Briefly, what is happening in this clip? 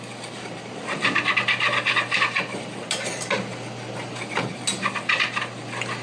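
Hygiene test swab scrubbed back and forth over a wire pet cage, giving quick runs of scratching, rubbing strokes. There are three bouts.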